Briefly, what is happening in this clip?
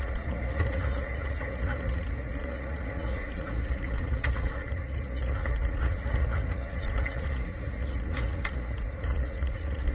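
Ford Sierra Cosworth 4x4 rally car heard from inside, its turbocharged 2.0-litre four-cylinder engine running hard on a gravel stage, with tyre and gravel noise under a steady low drone that changes little in pitch.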